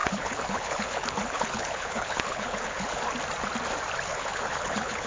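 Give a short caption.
Fast, shallow stream water rushing steadily over stones, a constant even hiss of flowing water.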